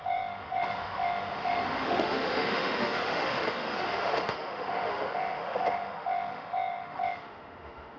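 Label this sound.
crossing bell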